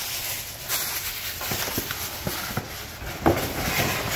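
Scattered light knocks and scrapes of packaging being handled: the impulse sealer's cardboard box and its foam inserts. A sharper knock comes about three and a half seconds in.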